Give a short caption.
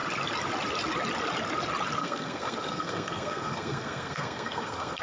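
River water running steadily over rocks and small rapids.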